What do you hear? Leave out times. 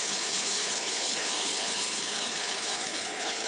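Stihl two-stroke chainsaw cutting into wood, its engine pitch repeatedly rising and falling as the chain bites and eases off.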